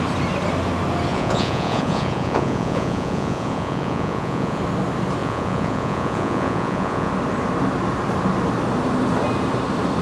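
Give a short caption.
Apple packing-line machinery running: a steady mechanical din with a low hum, from the bin washer, wet bin dumper, roller conveyors and water flume.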